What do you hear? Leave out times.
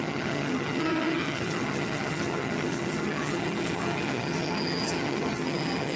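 Electric commuter train running into the platform and braking, with a steady rumble and rattle of wheels on rail.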